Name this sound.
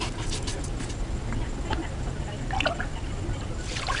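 rice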